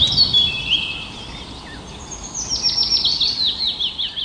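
A songbird singing: chirped and warbled notes, then a quick run of falling notes in the second half.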